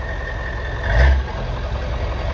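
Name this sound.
diesel truck engine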